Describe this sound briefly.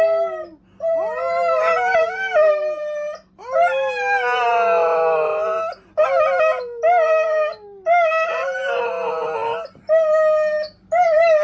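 A small dog howling.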